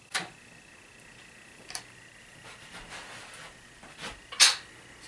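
A few light knocks and rustles as a hardcover book is handled on a wooden coffee table, the sharpest knock coming just before the end, over a faint steady high tone.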